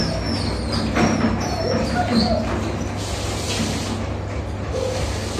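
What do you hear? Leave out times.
Small birds chirping in quick runs of short high notes, in two spells with a lull in between, over a steady low hum.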